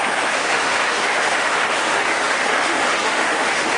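Audience applauding, a dense steady clapping that starts suddenly and dies away near the end.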